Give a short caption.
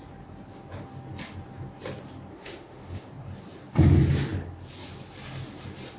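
Clear plastic bag rustling and crinkling as a boxed air fryer wrapped in it is handled and unwrapped.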